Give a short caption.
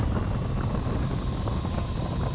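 Wind rushing steadily over a wing-mounted camera microphone on a tandem hang glider in flight, heard as a heavy, even low rumble.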